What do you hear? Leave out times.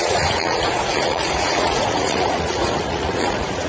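Steady rushing of floodwater with wind gusting and buffeting the phone microphone.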